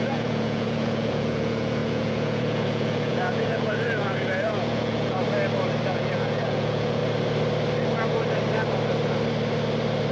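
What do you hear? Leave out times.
Steady drone of a small propeller plane's engine heard from inside the cabin in flight, an even hum with several held tones.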